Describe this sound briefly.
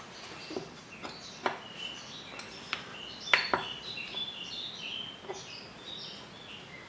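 A screwdriver clinking against the drain plug at the bottom of a Tohatsu M50D2 outboard's lower-unit gear case as the plug is worked loose: scattered sharp metallic clicks with gaps between them.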